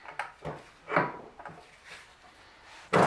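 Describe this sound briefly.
Metal parts knocking as a mortiser's cast sliding table is set onto its frame.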